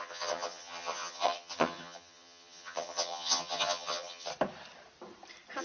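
A metal spoon stirring and lifting thin baghrir batter in a bowl: liquid sloshing and dripping back, with the spoon now and then knocking against the bowl in short clicks.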